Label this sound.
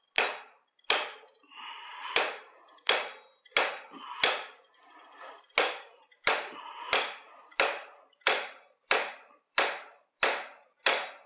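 hammer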